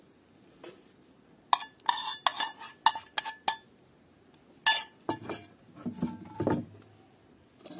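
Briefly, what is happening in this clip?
Metal spoon clinking and scraping against an enamel bowl in quick runs of sharp clinks, with a few duller knocks of cookware set on a wooden table.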